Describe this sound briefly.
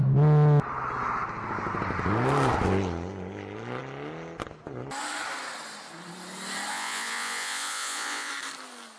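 Rally car engines revving hard as the cars drive past in a string of short clips. The engine pitch climbs and drops through gear changes, and the sound changes abruptly at each of about four cuts.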